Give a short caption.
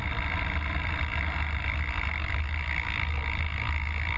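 Mountain bike riding down a grassy trail, heard from a camera mounted on the bike.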